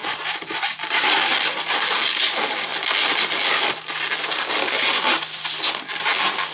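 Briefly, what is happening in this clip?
Long latex modelling balloon being twisted by hand, rubbing and squeaking in quick runs of strokes.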